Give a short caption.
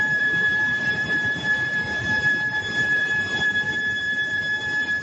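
Medium-frequency billet induction heating coils in operation, giving a steady high-pitched whine with fainter overtones over a constant rumbling hiss of plant machinery.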